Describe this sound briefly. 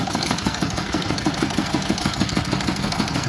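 Field Marshal Lister-type single-cylinder diesel engine running steadily with an even, regular beat, being tried under load.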